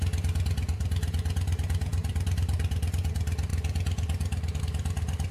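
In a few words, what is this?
motorcycle exhaust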